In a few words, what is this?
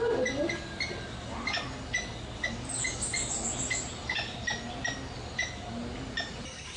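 birds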